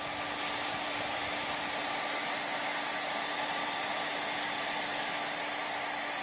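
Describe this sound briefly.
Handheld hair dryer running steadily, a constant whine over the rush of air, with its nozzle held close to a canvas to blow melted crayon wax into drips.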